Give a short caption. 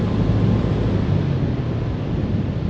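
Steady road and engine noise inside a moving car, with a constant low drone.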